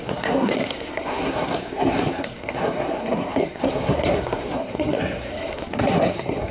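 Mountain bike descending a forest trail: tyres rolling over dry fallen leaves and rocks, with irregular knocks and rattles from the bike over the bumps.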